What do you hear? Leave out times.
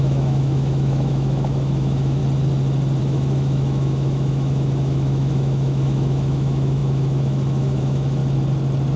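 Helicopter in flight heard from inside the cabin: a steady, loud engine-and-rotor drone dominated by one constant low hum.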